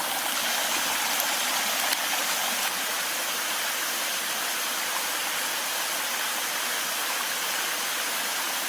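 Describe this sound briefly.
Shallow rocky mountain stream rushing over stones and small cascades, a steady, even sound of running water.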